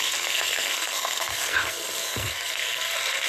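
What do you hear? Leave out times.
Chicken pieces frying in hot oil in a pot.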